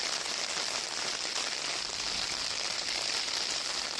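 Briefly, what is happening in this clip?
Heavy rain falling steadily on roofs and paving, a dense, even hiss that does not let up.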